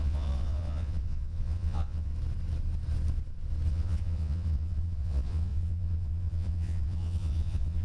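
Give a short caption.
Bus engine droning, heard from inside the passenger cabin while the bus is under way; its low pitch steps up and down several times. Faint passenger chatter runs underneath.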